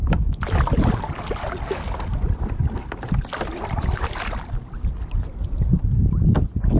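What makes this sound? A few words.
kayak paddle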